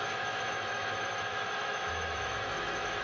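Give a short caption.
Metal lathe running steadily at speed, a constant mechanical hum with high, steady whining tones from its drive.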